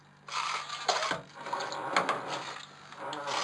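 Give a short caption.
Water sloshing and lapping in a sink around a small floating model boat hull, with a few sharp knocks, over a steady low hum.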